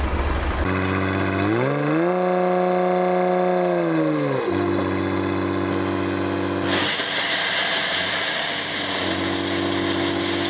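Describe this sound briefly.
Mercedes-Benz Actros 8x4 dump truck tipping a load of granite crushed stone.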